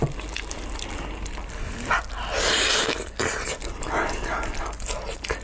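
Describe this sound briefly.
Close-miked eating sounds of braised pig's trotters being torn apart by gloved hands and chewed: sticky, wet tearing with many small clicks and crackles.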